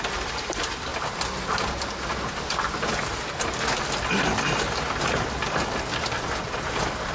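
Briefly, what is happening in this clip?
Kei mini truck's engine and road noise heard from inside the cab. Scattered knocks and rattles come as it rolls slowly across the yard.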